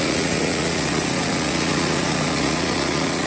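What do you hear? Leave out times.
Petrol-engine-driven feed chopper running steadily at constant speed, the engine note even throughout.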